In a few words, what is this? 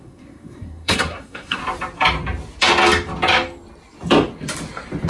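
knocks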